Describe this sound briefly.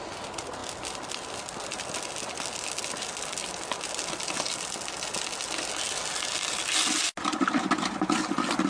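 A cooking pot boiling over a wood fire: a bubbling, crackling hiss that grows louder.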